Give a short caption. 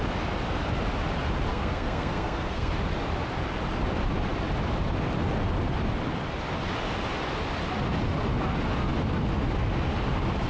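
Ocean surf with wind buffeting the microphone.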